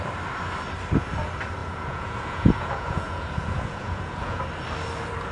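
Soo Line 4-6-2 Pacific steam locomotive No. 2719 passing slowly with a steady rumble and hiss. Two low thumps come about a second and a half apart, the second one louder.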